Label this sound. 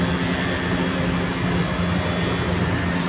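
hair clippers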